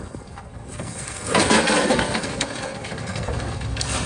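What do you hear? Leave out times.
Crawfish being shaken out of a mesh trap onto a sorting table.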